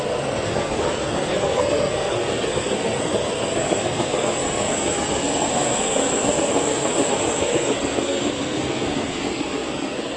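H0-scale model freight train of loaded coal wagons rolling past on the track: a steady rumble of small wheels over rails with a thin high whine. It fades away near the end as the last wagons pass.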